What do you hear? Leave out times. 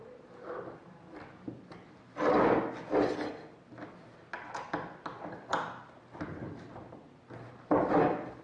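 Steel tubing and wooden blocks being handled on a workbench: a string of separate knocks, clinks and short rubbing scrapes as the blocks are fitted onto the tube.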